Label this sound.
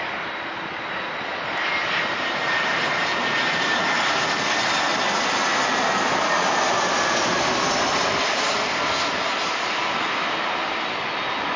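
jet engine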